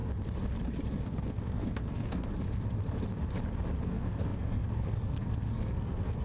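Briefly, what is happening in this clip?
Truck engine running and tyre noise heard from inside the cab while driving on a muddy dirt road, the engine note stepping up and down a few times as the speed changes.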